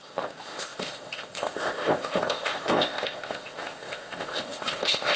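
Four-week-old Great Dane puppies suckling and jostling under their mother: irregular wet smacking and small scuffling noises, with a brief louder sound about two and a half seconds in.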